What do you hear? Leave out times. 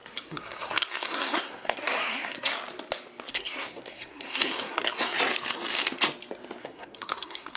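Close, loud eating of steamed snow crab: biting and chewing the meat and tomalley straight from the shell, in a run of irregular wet bursts with sharp crunchy clicks from the shell.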